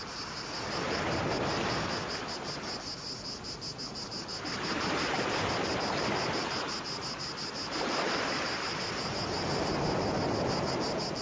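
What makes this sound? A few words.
waves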